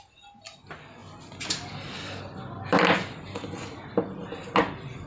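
Several short, sharp knocks and clacks of hard objects being handled on a wooden workbench, the loudest about three seconds in.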